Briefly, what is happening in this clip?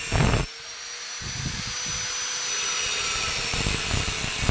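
A bench drill press boring into a metal bar.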